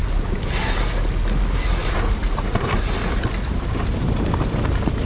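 Wind buffeting the microphone on a sailboat under way, with water rushing and splashing along the hull in irregular surges.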